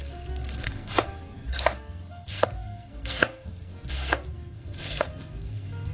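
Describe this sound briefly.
Large kitchen knife chopping a head of cabbage into coarse strips on a wooden cutting board.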